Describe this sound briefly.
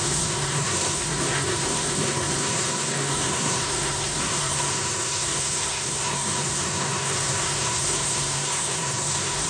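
High-pressure jet wash from a twin-headed rotating turbo lance blasting moss and dirt off concrete block paving: a loud, steady hiss of water on the blocks over a constant machine hum.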